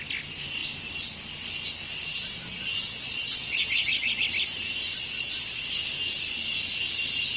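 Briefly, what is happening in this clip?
Dense forest insect chorus, crickets and cicadas, keeping up a steady high shrill.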